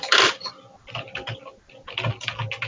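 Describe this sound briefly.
Typing on a computer keyboard in several short bursts of keystrokes.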